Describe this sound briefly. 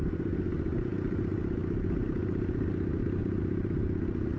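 Honda Shadow 750 ACE's V-twin engine running steadily at a cruise, with a low, even exhaust note.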